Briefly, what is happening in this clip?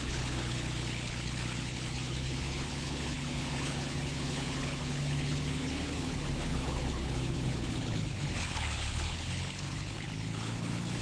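Panther tank's Maybach V12 petrol engine running as the tank drives off.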